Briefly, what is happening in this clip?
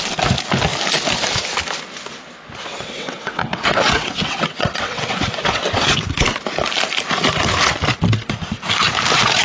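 Packs of 2020 Panini Absolute football cards being opened by hand: wrappers tearing and crinkling in irregular bursts of rustling and clicks.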